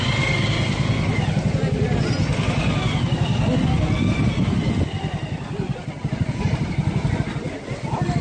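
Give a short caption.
Motorcycle engine running at low speed, heard from on the bike.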